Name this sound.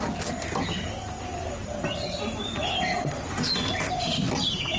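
birds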